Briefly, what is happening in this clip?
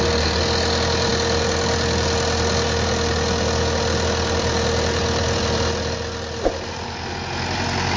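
Indo Farm 3065 DI tractor's diesel engine running steadily under load while the tractor is stuck in deep mud and its rear wheel spins.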